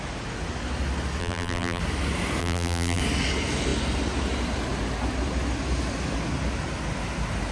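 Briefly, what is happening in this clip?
City street traffic.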